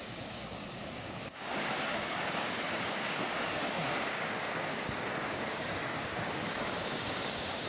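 Water jetting under high pressure from a broken gate valve on a large water-supply pipeline, making a steady, loud rushing hiss of spray. The valve was knocked off by a vehicle. The sound cuts out for an instant about one and a half seconds in, then returns slightly louder.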